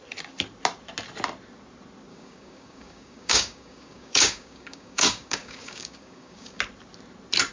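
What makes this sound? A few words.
slime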